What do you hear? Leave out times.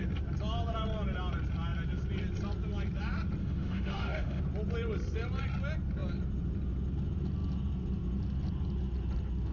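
Twin-turbo LS V8 of a drag-prepped Camaro running at low speed, heard from inside the caged cabin as a steady low drone.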